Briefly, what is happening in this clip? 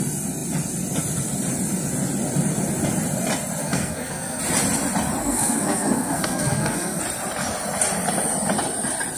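A small motorised rail trolley running slowly along narrow-gauge track, making a steady low engine noise with occasional clicks of its wheels over the rail joints.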